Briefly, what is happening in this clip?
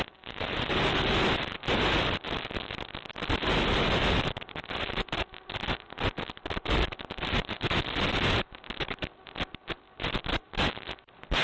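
Crackling static from a racing drone's analog FPV video link, cutting in and out rapidly as the signal breaks up.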